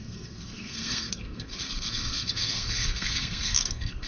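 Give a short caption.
Ultralight spinning reel being cranked, its gears whirring steadily as line is wound in, with a few sharp clicks along the way.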